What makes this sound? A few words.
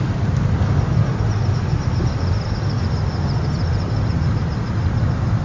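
bird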